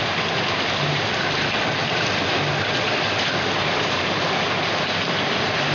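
Steady rain falling, an even hiss with scattered sharper drips hitting nearby surfaces.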